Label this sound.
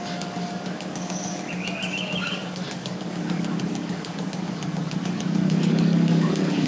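punching bag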